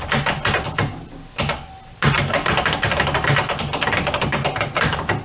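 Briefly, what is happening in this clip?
Keystrokes on an ADDS Regent 200 data terminal keyboard as a test sentence is typed.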